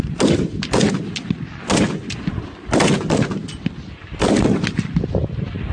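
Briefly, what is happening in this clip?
Rifle shots at an outdoor firing range.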